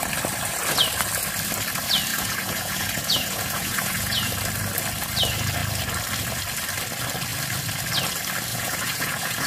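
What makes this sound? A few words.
pouring water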